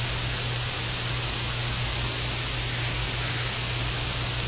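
Steady hiss with a low hum underneath: the recording's background noise, with no other sound.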